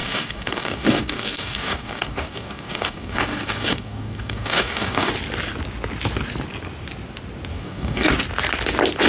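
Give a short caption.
Hands squeezing, stretching and pressing a large mass of glossy slime mixed with foam beads, making irregular sticky crackles and pops in quick clusters.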